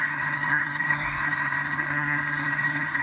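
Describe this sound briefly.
Electric motor and propeller of a Skywalker FPV plane, heard from the onboard camera, running at a steady high whine.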